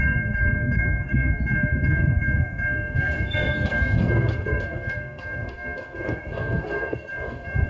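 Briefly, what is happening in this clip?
Locomotive's Nathan P5 five-chime air horn, newly cast, sounding one long held chord that starts suddenly.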